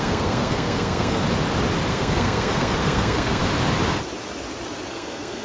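Waterfall and white-water rapids rushing over rocks, a steady, even roar of water. About two-thirds of the way through it drops suddenly to a quieter level, the same water heard from farther back.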